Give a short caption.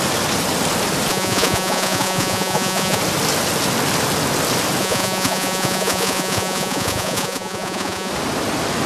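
Steady rushing and splashing of the Breitach river in a narrow rock gorge, with water pouring off the overhanging cliffs onto the path.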